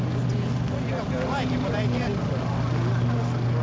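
A steady low engine hum, with several people talking over it.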